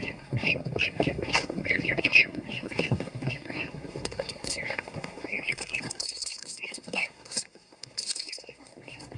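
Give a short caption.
American Pekin ducklings peeping: many short, high chirps in quick runs, over close rustling and knocking as they move about in the wood shavings right beside the microphone.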